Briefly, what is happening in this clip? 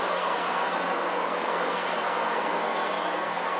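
Kintetsu 1810-series two-car local electric train standing at an underground platform just before departure: a steady hum from its onboard equipment with a constant low tone. A few stretches of hiss come and go.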